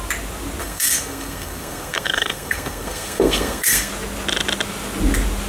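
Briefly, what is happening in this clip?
A hand-held lighter clicking as it is struck again and again to light candles.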